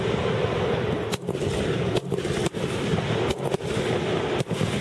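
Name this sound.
fireworks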